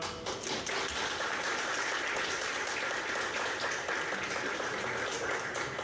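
Small audience applauding, a dense patter of hand claps that tails off near the end.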